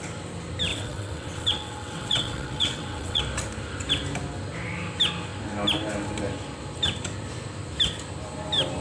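Javan grey-throated white-eye (opior jawa) calling: a string of about fourteen short, sharp notes, each dropping in pitch, repeated irregularly about once or twice a second.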